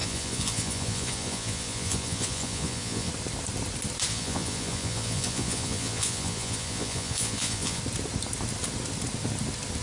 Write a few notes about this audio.
inside recording. stafsäter recordings. recorded july, 2008.